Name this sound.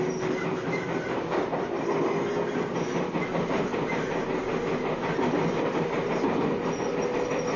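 electric train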